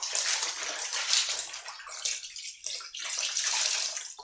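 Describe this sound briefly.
Water sloshing and splashing as a hand washes something in a stainless steel basin.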